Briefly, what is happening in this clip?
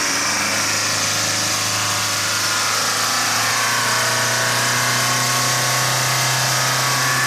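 Truck diesel engine in runaway, over-revving on its own engine oil pumped into the intake past a blown turbo seal, still running with the key removed.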